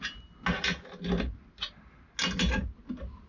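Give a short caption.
Hand socket ratchet clicking in short runs, about four of them, as nuts are tightened down onto the stainless steel plates of a motor-mount frame.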